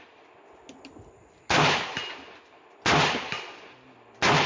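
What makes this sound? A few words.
rifle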